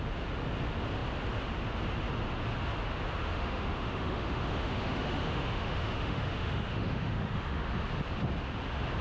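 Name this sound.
car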